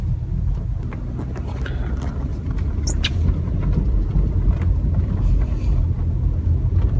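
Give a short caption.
Inside the cabin of an almost 20-year-old Honda driving through snow: a steady low engine and road rumble.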